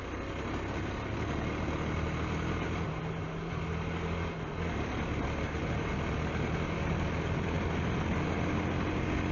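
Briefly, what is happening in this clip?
Yezdi Scrambler's 334 cc single-cylinder engine running as the motorcycle rides along, with wind and road noise.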